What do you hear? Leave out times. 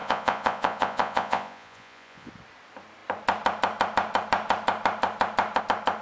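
Chinese chef's knife slicing garlic cloves thin on a wooden chopping block.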